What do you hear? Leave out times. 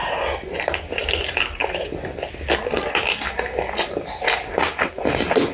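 Close-miked eating sounds: wet smacking, biting and chewing as curried meat is bitten off the bone, with irregular clicks and crunches.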